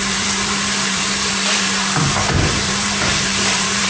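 Chopped onions sizzling steadily in hot oil in a steel cooking pot as they brown, with a low hum under the hiss and a couple of brief low thumps about two and a half seconds in.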